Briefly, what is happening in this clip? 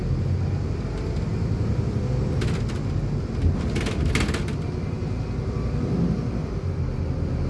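Inside a bus on the move in traffic: steady low engine and road rumble, with occasional short clicks and rattles.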